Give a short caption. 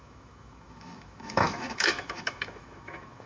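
Automatic record changer cycling: a run of mechanical clicks and clunks.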